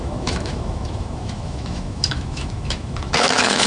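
A deck of tarot cards being handled, with a few light clicks from the cards, then shuffled on the table in a loud, dense rush for under a second near the end.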